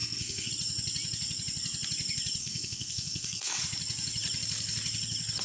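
A single sharp air-rifle shot about three and a half seconds in, firing a line-tethered spear at a fish in the creek, followed by a smaller click near the end. A low, rapid pulsing runs underneath throughout.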